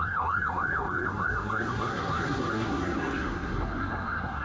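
Emergency vehicle siren wailing in rapid yelp sweeps, about five a second. It grows fainter about halfway through and keeps sounding quietly, over the low rumble of street traffic.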